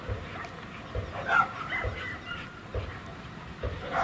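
A dog barking a few times, the loudest bark about one and a half seconds in.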